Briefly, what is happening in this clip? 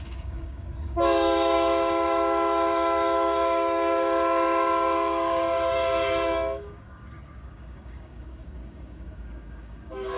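Diesel freight locomotive horn sounding for the grade crossing.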